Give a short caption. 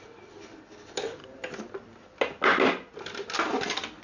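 Small metal parts and hand tools clinking, knocking and scraping on a work surface while a blender is being taken apart for repair.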